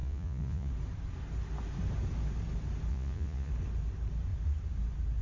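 Wind buffeting the microphone in a heavy low rumble, over the wash of sea waves against the rocks.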